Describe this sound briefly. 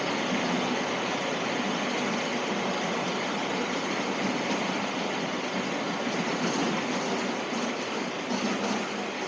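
Steady city street background noise: a continuous wash of traffic and urban hum with no distinct events.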